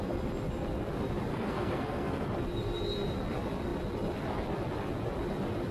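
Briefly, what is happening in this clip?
CFMoto CForce 800 ATV's V-twin engine running steadily under way, mixed with heavy wind rumble on the microphone.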